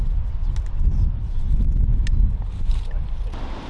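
Wind buffeting the camera microphone: a steady, loud low rumble, with a little leaf and brush rustle rising slightly near the end.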